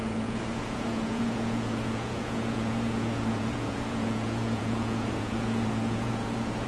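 R160 subway car standing at the platform with its onboard equipment running: a steady low hum over an even hiss, unchanging throughout.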